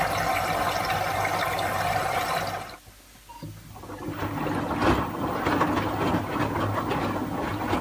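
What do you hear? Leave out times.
LG TurboWash front-loading washing machine taking in water for the final rinse.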